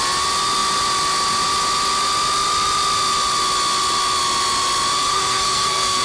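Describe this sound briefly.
GEPRC Cinelog35 FPV quadcopter's brushless motors and ducted propellers whining at a steady pitch, loud, over a heavy hiss of wind noise.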